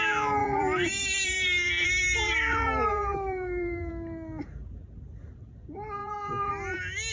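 Male cats yowling at each other in a standoff, a sign of intermale aggression: one long wavering yowl that slowly falls in pitch and stops about four seconds in, then after a short silence a second long yowl.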